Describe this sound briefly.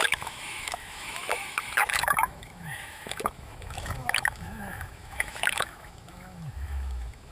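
River water splashing and sloshing against a camera held at the waterline.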